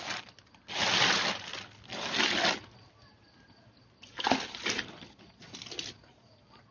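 Clear plastic sheeting crinkling and rustling in five short bursts as it is brushed and pushed aside.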